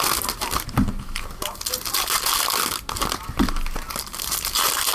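Foil wrapper of a 2019/20 Hoops basketball card pack being torn open and crinkled by hand, in several bursts of crackling.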